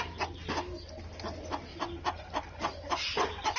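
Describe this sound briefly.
Repeated animal calls.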